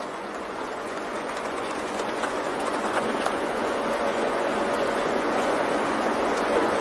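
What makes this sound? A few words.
water noise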